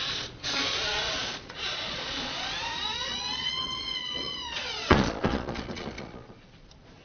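Swing doors creaking on their hinges in long wavering pitched glides, then a single heavy thud about five seconds in that fades away.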